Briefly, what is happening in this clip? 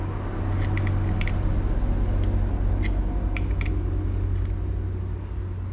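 Tucking fork clicking against aluminium angle, a scattered handful of small sharp metallic clicks as creases are squeezed into the flange one after another to curve the strip. Under it runs a steady low rumble.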